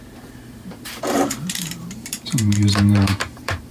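Light clicks and taps of a screwdriver being handled against the plastic underside of a laptop, mostly in the second half. A man's short hummed "mm" comes about two and a half seconds in and is the loudest sound.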